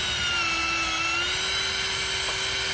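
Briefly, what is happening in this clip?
Boshun 1065BL cordless drill driving wood screws into a timber beam.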